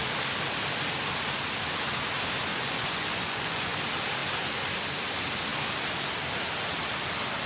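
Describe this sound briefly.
Heavy rain mixed with small hail falling steadily, an even hiss with no single hits standing out.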